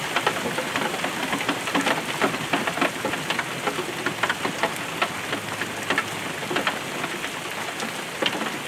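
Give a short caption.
Rain pattering steadily on a surface, a dense run of fine drop hits.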